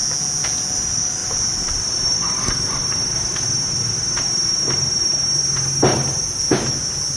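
Steady, high-pitched insect chorus in garden vegetation, with two thuds about six seconds in.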